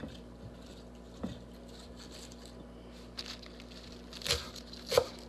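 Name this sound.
knife chopping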